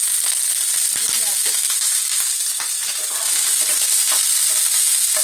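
Sliced ginger sizzling in hot cooking oil in a pan, with clicks and scrapes of a plastic spoon stirring it against the pan. The sizzle swells a little past the middle.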